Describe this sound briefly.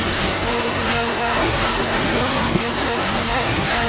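Extremely loud, harsh static-like noise filling the whole range: a distorted blast of edited-in noise.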